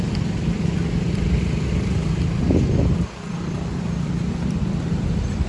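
Steady low rumble of city street traffic. It swells just before three seconds in and drops off sharply a little after.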